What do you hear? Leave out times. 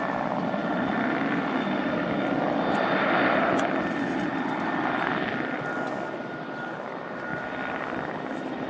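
Aérospatiale AS355F2 TwinStar helicopter with its twin Allison 250 turboshafts, hovering and manoeuvring: a steady high turbine whine over the rotor noise, which swells and fades as it moves.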